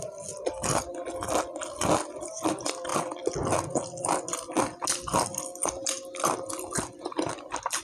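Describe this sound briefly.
Close-miked chewing and crunching of crispy deep-fried catfish, with small crackles as the crisp coating and flesh are pulled apart by hand.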